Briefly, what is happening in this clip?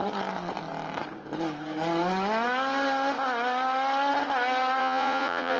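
Open-wheel single-seater race car's engine.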